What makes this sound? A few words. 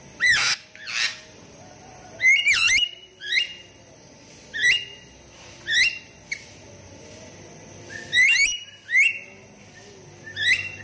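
myna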